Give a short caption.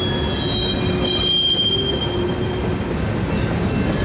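Freight cars rolling past, their steel wheels squealing in several shifting pitches over a steady rumble of wheels on rail.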